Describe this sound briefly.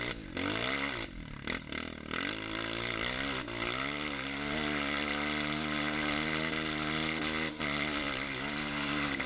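Honda CRF230 dirt bike's single-cylinder four-stroke engine running under load on a muddy trail. Its pitch rises and falls again and again as the throttle is worked and gears change, with a few brief dips.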